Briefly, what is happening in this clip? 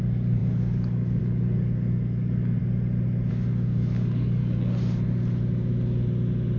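Steady low machine hum that holds the same pitch and level throughout, with a few faint ticks.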